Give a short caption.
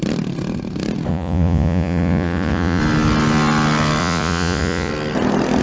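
Dirt bike engine revving as the bike pulls away and rides across the flat.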